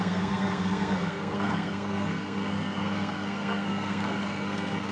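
Ankarsrum Assistent stand mixer running at low speed, turning a bowl of toffee cookie dough (flour, butter, sugar and syrup). A steady motor hum with a thin high whine that wavers up and down evenly.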